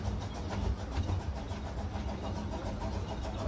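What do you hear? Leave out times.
Small miniature-railway train running along the track, heard from an open carriage behind the locomotive: a steady low running noise from the wheels and carriage, with a fast, regular clicking.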